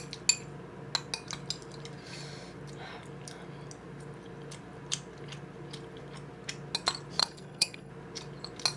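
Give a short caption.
Metal spoon clinking and scraping against a ceramic rice bowl.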